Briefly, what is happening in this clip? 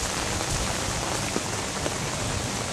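Steady rain falling on wet ground and leaves: an even hiss with many small drop ticks.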